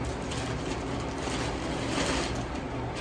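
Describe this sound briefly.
Plastic mailer bag rustling and crinkling as it is pulled open and handled.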